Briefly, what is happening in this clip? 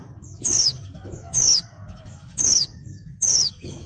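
A female white-eye (pleci) gives a loud, thin, high call that sweeps downward.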